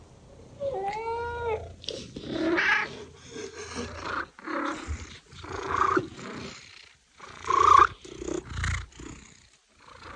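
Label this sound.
cat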